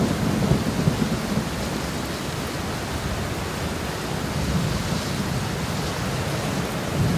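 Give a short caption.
Steady rain with thunder rumbling.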